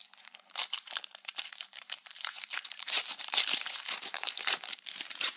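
Foil Pokémon booster pack wrapper being torn open and crinkled in the hands: a dense, unbroken run of crackling rustles.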